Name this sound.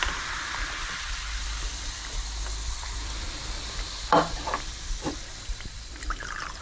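soda can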